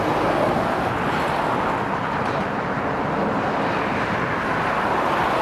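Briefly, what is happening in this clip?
Road traffic passing close by.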